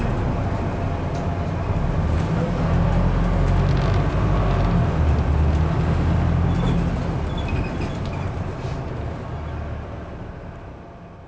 Ditchling Rd, Brighton, Vereinigtes Königreich - Brighton - Ditchling Road - Bus to City
Inside a Brighton City Bus driving into the city center
soundmap international:
social ambiences, topographic field recordings